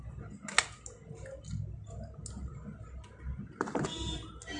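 Small clicks and taps of a bare mobile-phone circuit board and its battery being handled and fitted, with one sharp click about half a second in. A faint pitched sound follows near the end.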